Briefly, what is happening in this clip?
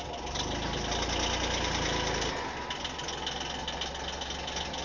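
A pompong boat's engine running steadily under way, with a fast, even beat.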